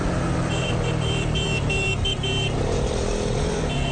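Bajaj Dominar 400's single-cylinder engine running steadily at cruising speed, with wind and road noise. About a second in, a horn sounds a string of short toots, and a couple more come near the end, just before the sound cuts off.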